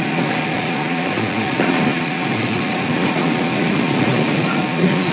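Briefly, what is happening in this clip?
Running sound inside a 103 series electric train's motor car (KuMoHa 103-1512) moving along the line: a steady low hum from the motors and gears over wheel and track noise.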